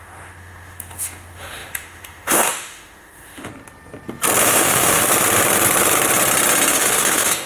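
Impact wrench hammering rapidly for about three seconds, running down and tightening the lock nut on a car-lift hydraulic cylinder's piston rod. A single loud knock comes about two and a half seconds in, before the wrench starts.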